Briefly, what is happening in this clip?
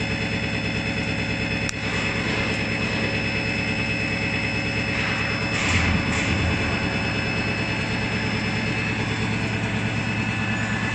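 Edge milling machine's angled milling head cutting a bevel on the lower edge of a steel plate: a steady machine drone with several steady tones.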